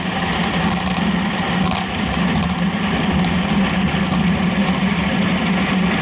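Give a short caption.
Steady wind and road noise on a road bike's handlebar-mounted camera while riding at speed: a constant low hum with an even rush of tyre hiss over it.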